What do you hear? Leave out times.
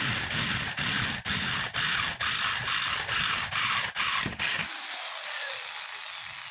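Corded electric drill boring a hole through aluminium square tubing.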